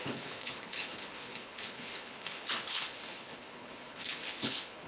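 Gift wrapping paper crinkling and tearing in scattered short bursts as dogs worry at wrapped presents.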